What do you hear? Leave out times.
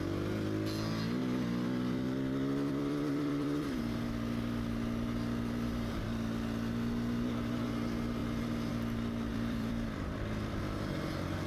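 KTM 350 EXC-F single-cylinder four-stroke dirt bike engine under way and accelerating.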